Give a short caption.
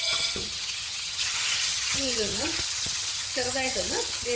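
Marinated chicken pieces sizzling in hot sunflower oil in a non-stick frying pan, stirred with a wooden spatula.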